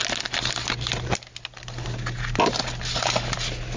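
A trading card pack wrapper being torn open and crinkled in the hands. Dense crackling for about the first second and a half, then quieter rustling with a few sharp clicks as the cards come out.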